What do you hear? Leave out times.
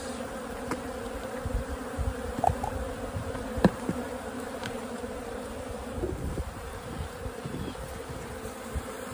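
Honey bees from an open, crowded hive buzzing in a steady hum, with a few short knocks now and then.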